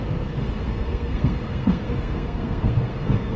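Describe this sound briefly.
Glacier Express train running along the track: a steady rumble of wheels and carriage.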